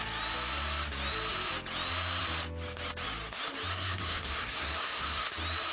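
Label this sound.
toy drill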